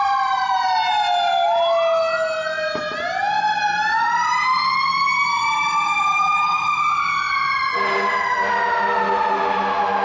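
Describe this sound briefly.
Fire truck sirens wailing loudly: several sirens at once, each sliding slowly up and down in pitch, out of step with one another.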